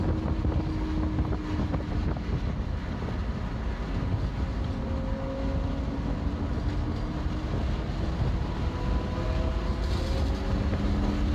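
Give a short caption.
BMW M2 Competition's twin-turbo straight-six driven hard, its pitch climbing and dropping with the revs several times, over a steady low rumble of road and wind noise.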